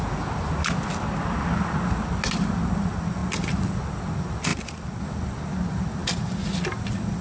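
Long-handled shovel blade jabbed down into dry garden dirt while digging a hole, five sharp strikes spaced about one to one and a half seconds apart.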